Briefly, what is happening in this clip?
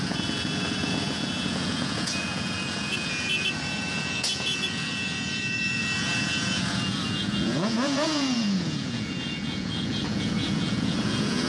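Many motorcycle engines, mostly small street bikes, running together in a slow-moving pack.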